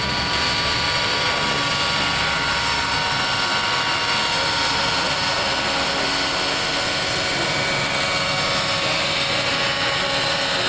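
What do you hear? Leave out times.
Radio-controlled scale model SA-319B Alouette III helicopter in flight: a steady whine from its drive, mixed with rotor noise.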